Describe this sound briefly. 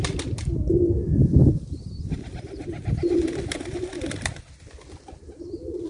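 Domestic pigeons cooing over and over, one low phrase after another.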